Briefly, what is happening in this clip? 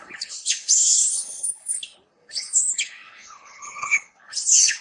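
Macaques screaming and squealing in a run of short, high-pitched calls whose pitch bends up and down. The calls come in clusters, with a few brief pauses.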